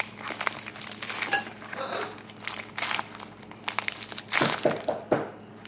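Crinkling and crackling of a homemade paper-and-tape squishy as it is handled and squeezed, with a louder run of crackles about four and a half seconds in.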